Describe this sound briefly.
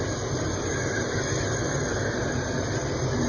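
Aerosol can of Scott's Liquid Gold furniture polish spraying in one long continuous hiss over wooden ceiling-fan blades.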